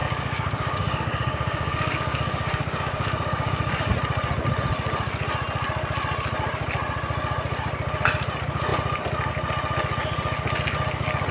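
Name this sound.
engine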